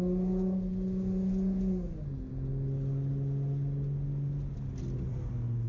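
Infiniti G35's 3.5-litre V6 engine pulling under way, heard from inside the cabin: its note climbs slowly, then drops sharply about two seconds in as it shifts up a gear, and holds steady at lower revs.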